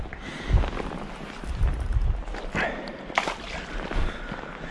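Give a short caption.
Creek water trickling, with scattered rustles, knocks and footsteps on sand as an angler moves about the bank and casts a fishing rod.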